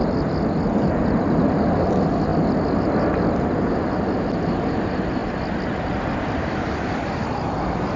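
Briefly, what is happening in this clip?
Boeing 747-8F freighter's four GEnx turbofans at climb power: a steady low jet rumble that slowly fades as the aircraft climbs away.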